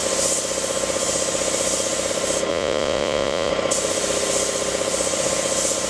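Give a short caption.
Air compressor running steadily with a regular pulsing beat. Over it come two long spells of compressed air hissing through a paint spray gun.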